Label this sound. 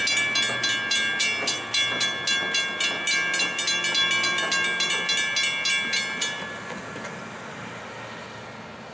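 crossing bell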